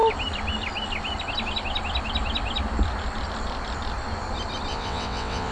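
A songbird singing a rapid run of repeated high chirps for a couple of seconds, then a few fainter chirps near the end. The drawn-out end of a woman's called goodbye cuts off just as it begins.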